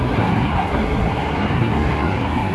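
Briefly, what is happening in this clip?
Wind blowing across the microphone outdoors, a steady low rush that fluctuates in strength.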